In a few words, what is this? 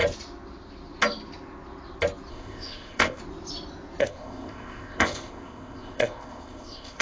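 clock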